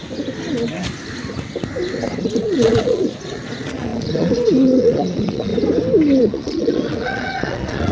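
Domestic pigeons cooing: a few low coos, each one gliding up and down in pitch.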